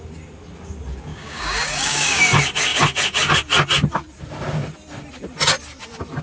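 Cordless drill whirring up in pitch as it bores into the plywood box, followed by a quick run of sharp clicks and knocks; another pair of knocks comes near the end.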